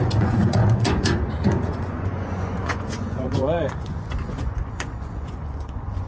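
Scattered sharp clicks and clanks of a snowmobile being handled as its rear is levered up onto a metal track stand, before its first start. The engine is not yet running.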